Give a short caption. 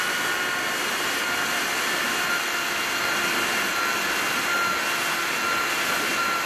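TBRC Reflex 38 RC model plane's motor and propeller whining steadily over wind rushing past the onboard microphone. The whine sags slowly.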